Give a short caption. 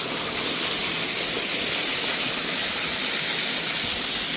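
A steady rushing hiss that holds level throughout, with a faint low hum beneath it.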